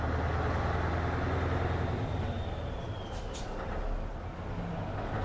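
Scania 143M 450's V8 diesel engine pulling the truck away, heard from inside the cab. It runs hard at first, eases off about halfway through with a faint whistle falling in pitch and a short hiss, then pulls strongly again near the end.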